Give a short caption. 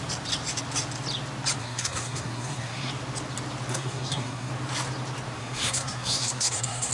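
Kittens scuffling and pouncing on a fabric blanket.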